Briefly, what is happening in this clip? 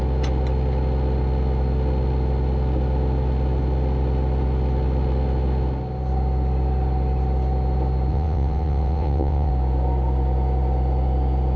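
Wrecker's engine running steadily at idle, a constant low hum close to the microphone, with a few light clicks.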